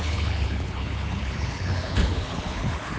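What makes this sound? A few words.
vehicle engine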